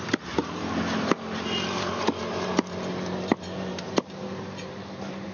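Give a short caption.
A knife scraping scales off a large murrel (snakehead) fish and knocking on a wooden chopping block.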